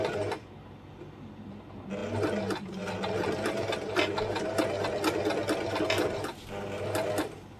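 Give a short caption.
Singer electric sewing machine stitching a hem through thick folded fabric in three runs.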